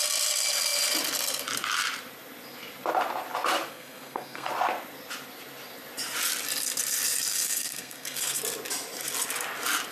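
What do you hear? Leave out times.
Chana dal and urad dal tipped into hot oil in a nonstick pan: a hissing sizzle with grains clicking against the pan.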